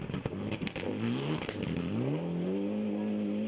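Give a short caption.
Mitsubishi Lancer Evolution X rally car's turbocharged four-cylinder engine accelerating hard on a gravel stage, loose stones clattering under the tyres.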